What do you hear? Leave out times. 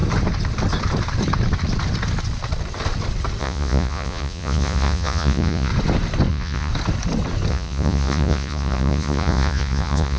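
Wind buffeting the microphone as a downhill mountain bike rolls fast over a rough dirt trail, with a constant clatter of short clicks and knocks from the bike and tyres over the bumps.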